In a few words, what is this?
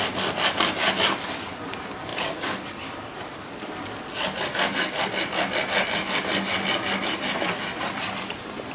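hand saw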